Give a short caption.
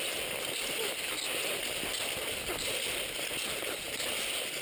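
Cross-country skis sliding and scraping along a groomed snow track.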